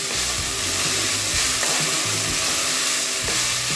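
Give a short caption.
Chicken pieces and chopped yardlong beans sizzling steadily in hot oil in a wok over high heat, stirred with a wooden spatula. A few short scrapes or knocks of the spatula against the pan are heard now and then.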